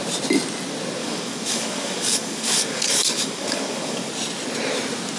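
A few faint, light clicks and taps as a pastry brush is worked in a small ceramic bowl of egg wash.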